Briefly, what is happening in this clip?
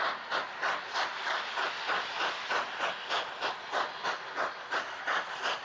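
Narrow-gauge steam locomotive working under steam.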